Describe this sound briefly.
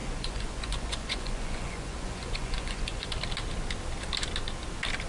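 Typing on a computer keyboard.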